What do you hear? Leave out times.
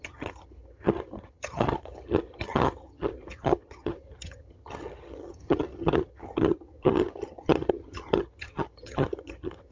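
Close-up crunching and chewing of frosty frozen cubes, bitten and crushed between the teeth in quick runs of sharp crunches with short pauses between bites.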